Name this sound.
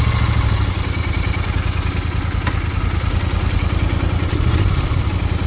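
motorcycle engine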